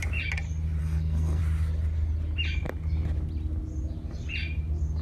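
A bird chirping three times, about two seconds apart, over a steady low hum, with a single sharp click about two and a half seconds in.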